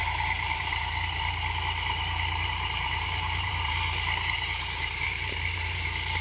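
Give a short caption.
Engine of a hose-fed orchard power sprayer running steadily under load, pumping spray out to the hose.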